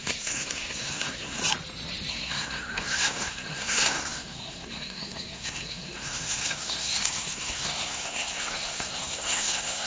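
MN99S scale RC crawler driving through mud and shallow water, with scattered small clicks and splashes of its tyres. A thin, steady high-pitched whine grows louder about seven seconds in.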